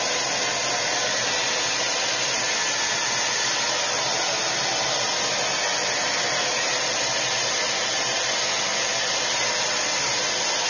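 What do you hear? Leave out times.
Steady, loud rushing noise of an electric fan or blower running continuously without change, like a hair dryer.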